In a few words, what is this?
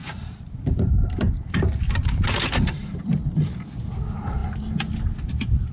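boat deck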